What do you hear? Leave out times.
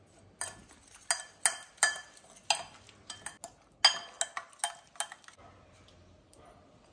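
Metal spoon stirring a thick spice paste in a ceramic bowl, clinking against the bowl about a dozen times in quick, uneven strokes.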